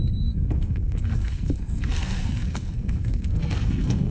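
A hooked fish thrashing and splashing at the water's surface beside a boat, the splashing strongest about one and a half seconds in, over a steady low rumble.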